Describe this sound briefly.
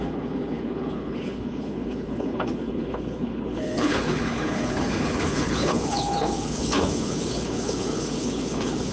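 Interior running noise of a Toei 12-600 series linear-motor subway car, a steady rumble that slowly fades as the train slows on its approach to a station.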